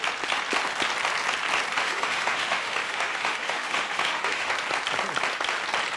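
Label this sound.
audience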